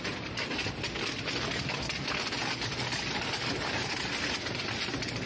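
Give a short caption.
Industrial shredder crushing material: a dense, steady crackling and crunching with a low rumble underneath.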